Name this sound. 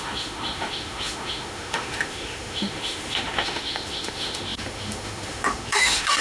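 frying food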